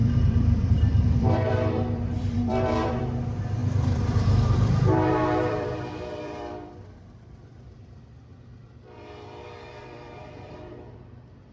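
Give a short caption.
BNSF freight train's diesel locomotive approaching and passing, sounding its multi-chime air horn in repeated blasts.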